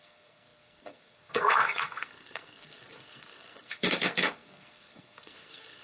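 Paintbrush swished briefly in a jar of water, then a quick cluster of sharp taps and clinks about four seconds in, likely against the metal watercolour tin.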